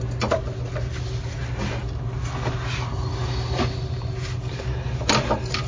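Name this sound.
wrench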